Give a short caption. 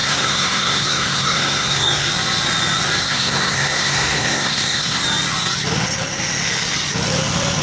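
Angle grinder cutting steel at the rear of a motorcycle frame.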